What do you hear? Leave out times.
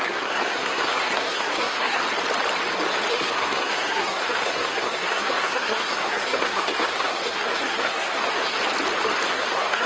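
Shallow river current rushing steadily over a rocky riffle.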